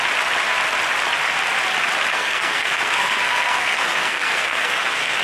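Large arena audience applauding steadily.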